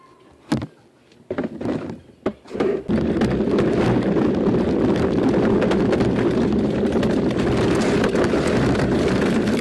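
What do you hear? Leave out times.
Toy Barbie Jeep driving over concrete: a steady, loud rumble and whir of its motor and hard wheels, heard from a camera riding on the toy.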